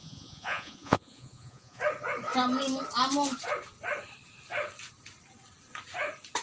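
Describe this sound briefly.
A dog barking again and again in short barks.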